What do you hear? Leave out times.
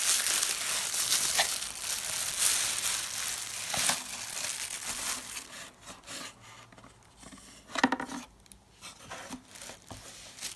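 Hands opening a cardboard box and pulling out its contents: rustling and scraping of cardboard and the crinkle of a plastic wrapping bag.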